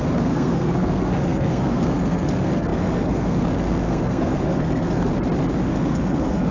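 Steady, loud cabin noise of a Boeing 767-300 in flight: the low, even rush of the engines and airflow heard from a passenger seat.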